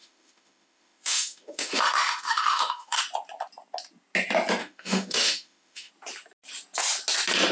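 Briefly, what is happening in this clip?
Hard plastic parts of an Electrolux Ergorapido cordless stick vacuum being handled and snapped together: a run of sharp, irregular clacks and rattles.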